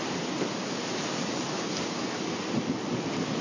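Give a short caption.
Steady rushing noise that stays even throughout, with no sound from the resting kittens.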